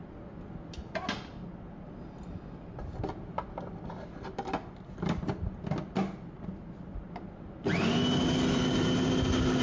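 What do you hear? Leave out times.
Plastic clicks and knocks as the food processor's lid is fitted onto the bowl.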